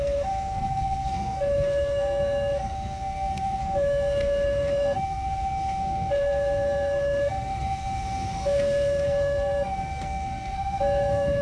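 Railway level-crossing warning alarm sounding a two-tone high-low pattern, each tone held about a second before switching, while a passenger train passes with a low rumble underneath.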